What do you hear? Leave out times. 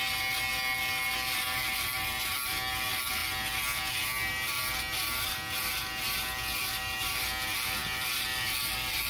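Kemei KM-2024 electric shaver running with a steady electric buzz as it is worked through a thick beard, with a scratchy crackle over the buzz. It is cutting the hair, though only smoothing it down rather than shaving it close.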